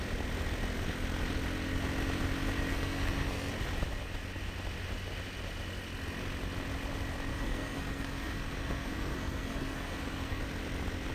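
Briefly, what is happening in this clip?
1970 BSA Starfire B25's 250cc single-cylinder four-stroke engine running under way at a steady pace. Its note changes in steps several times as the engine speed changes.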